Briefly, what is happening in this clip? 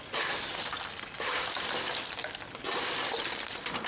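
Charcoal lumps crunching and clinking as they are broken up between the rotating steel blades and comb of a homemade hand-cranked charcoal grinder.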